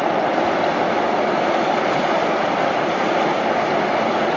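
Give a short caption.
Steady rush of a fast river running over riffles.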